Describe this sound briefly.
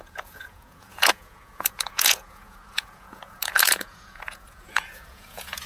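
A plastic rubbish bag being handled: a dozen or so separate sharp crunches and crinkles at irregular intervals.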